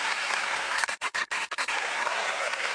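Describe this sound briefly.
Crowd applauding, with voices calling out over the clapping.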